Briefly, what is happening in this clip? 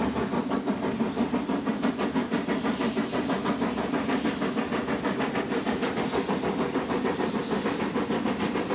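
Double-headed New Zealand Railways steam locomotives Ja 1275 and Jb 1236 working hard up a grade, with fast, even exhaust beats.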